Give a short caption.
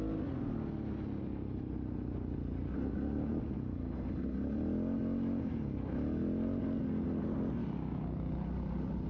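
ATV engine running under way, its pitch rising and falling repeatedly as the throttle is opened and eased, heard from the rider's seat.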